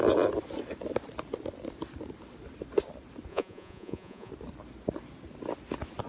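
Handling noise of a hand-held phone: a short rustle at the start, then scattered light clicks and knocks, the sharpest about two and a half seconds in.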